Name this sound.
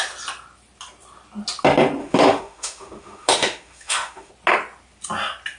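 cutlery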